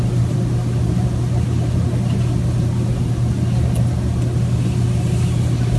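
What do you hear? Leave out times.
Steady low room hum.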